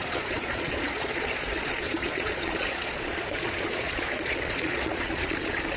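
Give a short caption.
Shallow creek water running over rocks and small cascades, a steady rushing sound.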